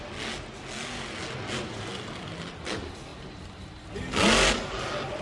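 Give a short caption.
Monster truck engine revving hard in bursts on a freestyle run, over loud arena noise.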